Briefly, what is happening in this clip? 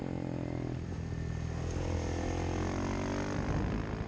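KTM 690 SMC R's single-cylinder engine, breathing through a Sebring exhaust with no dB-killer, heard on board as the bike is ridden. The engine note rises and falls again and again as the throttle opens and closes through the bends.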